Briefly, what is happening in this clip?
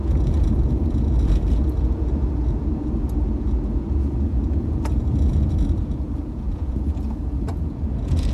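Old Mitsubishi Debonair on the move, heard on board: a steady engine and road rumble.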